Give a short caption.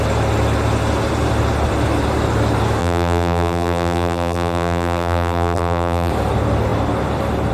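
JR Central KiHa 75 diesel railcar idling at the platform, a steady low engine hum.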